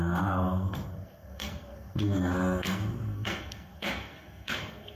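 Two low, drawn-out voice-like calls, each under a second, then three sharp clicks about two-thirds of a second apart as a hard plastic toy animal figure is knocked against the floor.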